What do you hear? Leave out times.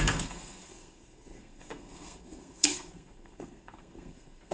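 Handling noise from hands moving cables and parts on a tabletop.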